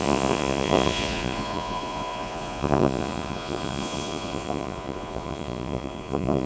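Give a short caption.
Pilatus PC-12/47E single-engine turboprop on approach and landing.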